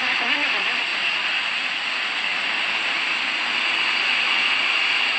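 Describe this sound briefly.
FM radio tuned to 107.3 MHz, one channel off a strong station on 107.1: steady hiss with the station's programme breaking through distorted underneath. It is adjacent-channel spill from 107.1, which the owner takes as a sign that the radio's tuning is poorly calibrated.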